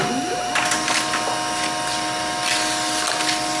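Pantum P2506W monochrome laser printer printing a test page. It starts with a short rising whine, then runs with a steady whir and hum, with a few sharp clicks as the sheet feeds through.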